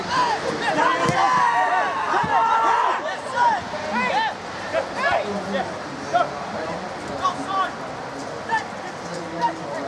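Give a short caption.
Scattered shouts and calls from footballers and spectators, too distant to make out words.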